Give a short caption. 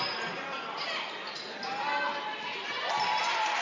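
Basketball dribbling and bouncing on a hardwood gym floor, with players and spectators shouting, in a large echoing gym.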